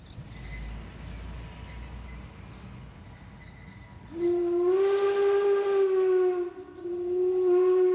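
Narrow-gauge steam locomotive's whistle blown in two long, steady blasts with a short break between them, sounded as the train nears a road level crossing. A low rumble comes before the whistle.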